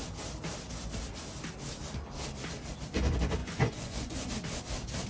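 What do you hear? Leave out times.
Paint roller being worked over a wooden board wall: a fast, even, repeated rubbing as the roller is pushed back and forth.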